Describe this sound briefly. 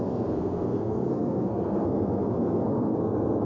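Rocket motor of an ascending R-36M2 'Voivode' liquid-fuelled intercontinental ballistic missile: a deep, steady rumbling roar of its exhaust as it climbs after launch.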